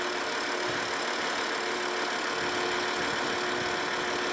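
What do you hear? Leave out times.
Diesel multiple unit of the Serbian class 711 standing with its underfloor machinery running at close range: a steady hum.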